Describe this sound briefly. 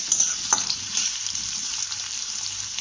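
Sliced onions sizzling in hot oil in a kadai, with a steady hiss and the spatula clicking and scraping against the pan as they are stirred.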